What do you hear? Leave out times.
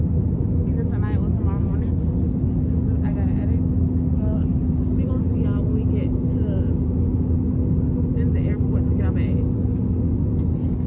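Jet airliner cabin noise in flight: a loud, steady roar of engines and rushing air with a low hum.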